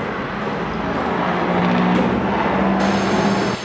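A low steady hum over background noise, which cuts off abruptly near the end.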